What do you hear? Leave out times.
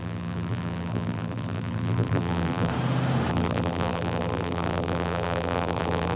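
A Nissan GQ Patrol 4WD's engine working at low revs as it crawls up a steep, loose, rocky hill climb, the revs rising and falling repeatedly.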